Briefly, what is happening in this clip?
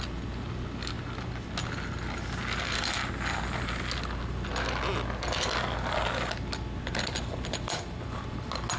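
A small die-cast Thomas toy engine pushed by hand along plastic toy track.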